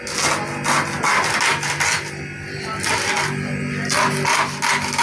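Kitchen knife cutting through a bunch of green leaves against a plastic tray: a run of short, irregular scraping cuts, about two a second.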